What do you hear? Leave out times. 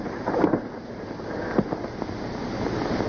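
Fistfight sounds: repeated sharp punch thuds and scuffling of bodies on grass, over the heavy hiss of an old film soundtrack.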